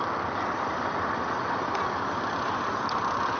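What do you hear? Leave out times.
Water sloshing and lapping against the side of a boat as a large pike is held in the water and released, over a steady rushing noise, with a few faint knocks.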